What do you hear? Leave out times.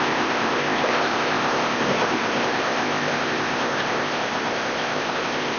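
Spring-fed creek flowing strongly, a steady rushing wash of water.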